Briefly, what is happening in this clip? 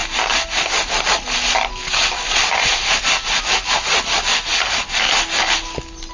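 A hand scrubbing raw green finger millet grains against a woven bamboo tray.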